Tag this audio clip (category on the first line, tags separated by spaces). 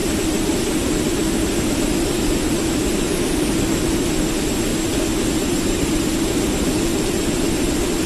Soundscapes > Nature
soundscape field-recording Dendrophone artistic-intervention modified-soundscape weather-data raspberry-pi nature natural-soundscape phenological-recording sound-installation alice-holt-forest data-to-sound